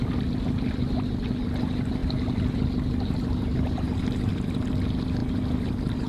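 Boat motor running at a steady pace, a constant low drone, with water rushing past the hull.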